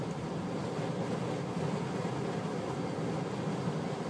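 Steady road and engine noise inside a moving car's cabin, an even low rumble of tyres and motor while driving along a highway.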